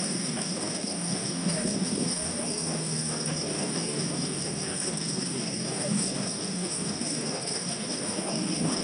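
Crickets chirping in a steady, evenly pulsing high trill, over a faint wash of open-air background noise.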